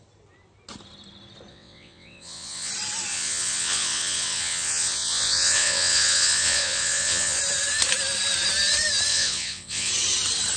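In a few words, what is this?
toy motor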